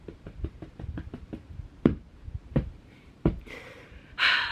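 Quick light tapping, about four or five taps a second, that fades out after a second or so. Then come three sharper clicks about two-thirds of a second apart and a short breathy exhale near the end.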